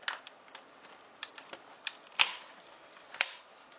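Plastic snap clips of a Samsung R480 laptop's screen bezel clicking free as the bezel is pried off by hand: about ten sharp, irregular clicks, the loudest about two and a half seconds in.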